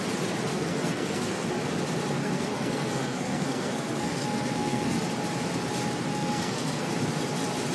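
Steady rushing background noise with a faint thin tone held through it.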